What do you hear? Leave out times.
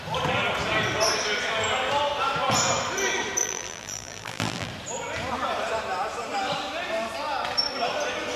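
Indoor futsal play in a sports hall: the ball being kicked and bouncing on the wooden floor, short high shoe squeaks, and players shouting to each other, all echoing in the large hall.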